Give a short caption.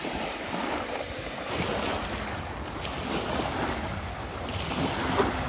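Small lake waves washing onto a sandy shore, with wind buffeting the microphone, and a few short knocks.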